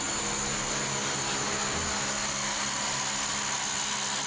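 A small engine or motor running steadily, with a constant high whine over a low hum.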